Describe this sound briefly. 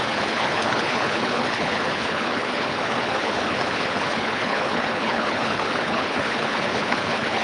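Steady rain falling: an even hiss with the odd sharper drop tick standing out.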